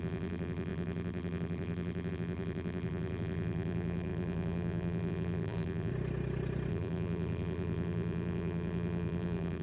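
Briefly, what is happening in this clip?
Tractor engine running steadily at an even speed, with a few faint clicks over it.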